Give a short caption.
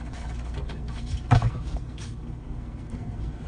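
A spoon scraping and knocking against kitchenware while small potatoes are spooned into a pot of hot water.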